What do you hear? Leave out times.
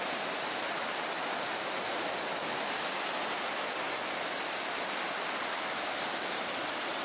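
Sea surf breaking in shallow water.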